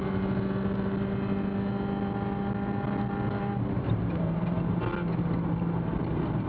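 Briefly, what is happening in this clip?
Spec Miata race car's four-cylinder engine heard from inside the cabin under racing load.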